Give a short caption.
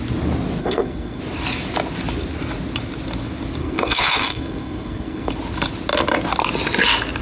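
Sequins and small plastic bits dropping onto a glass tray.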